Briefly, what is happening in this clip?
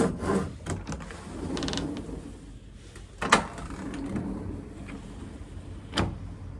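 A venetian blind being raised by its cord in quick repeated pulls, the slats and cord rattling and rubbing with each stroke.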